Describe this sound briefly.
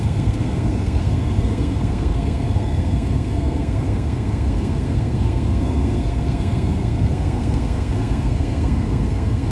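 Steady low rumble inside the cabin of a Boeing 737 airliner on its descent to land: jet engine and airflow noise heard from a window seat beside the engine, with a faint whine drifting in pitch now and then.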